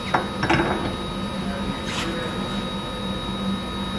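A diamond tool being fitted onto a CNC tool presetter's mount: short metal knocks and scrapes about half a second in and again about two seconds in, over a steady hum.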